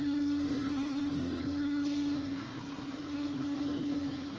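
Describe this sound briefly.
Steady hum of running factory machinery: one strong, steady tone over an even rushing noise, growing a little louder and softer now and then.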